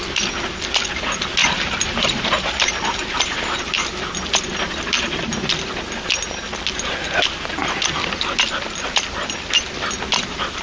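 Footsteps of a person walking along a dirt track, each step a sharp click, in an even rhythm of a little under two a second.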